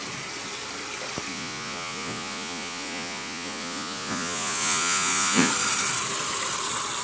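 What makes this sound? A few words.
water tap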